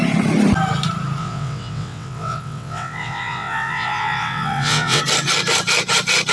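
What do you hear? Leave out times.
A curved hand pruning saw cutting through a thick bougainvillea trunk in quick, even back-and-forth strokes.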